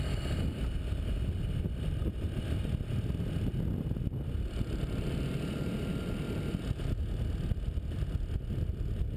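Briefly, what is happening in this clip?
Paramotor engine running steadily in flight, mixed with wind rushing over the microphone.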